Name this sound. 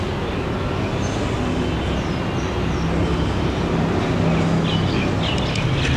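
cat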